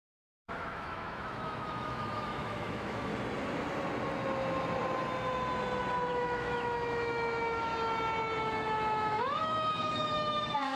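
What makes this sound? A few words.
fire siren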